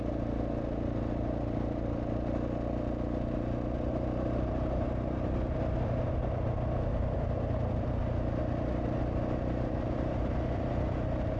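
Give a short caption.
Dual-sport motorcycle engine running steadily at riding speed on a dirt road.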